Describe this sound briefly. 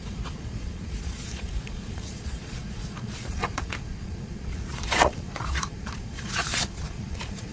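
Hands handling a plastic disc case and its paper insert: scattered light clicks, taps and paper rustles over a steady low hum.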